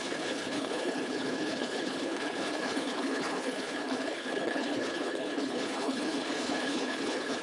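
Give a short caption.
Steady running noise of a passenger train coach at speed, heard from inside: wheels rolling on the rails with a faint clickety-clack and a thin steady high tone running through it.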